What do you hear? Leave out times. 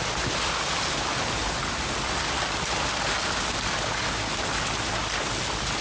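4x4 driving slowly over a rough, muddy dirt track, engine and tyres running under wind buffeting the microphone.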